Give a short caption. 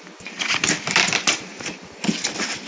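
A cat scrambling and pawing about in a fabric play tent.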